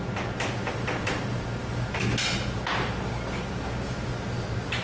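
Chalk tapping and scraping on a blackboard as characters are written: a string of short strokes, the loudest about two to three seconds in.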